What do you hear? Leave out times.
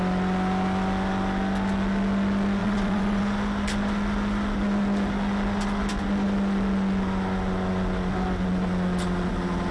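A 1987 Honda CRX Si race car's four-cylinder engine, heard from inside the cockpit while lapping hard.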